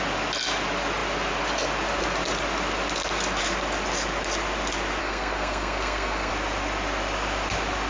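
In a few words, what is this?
frying pan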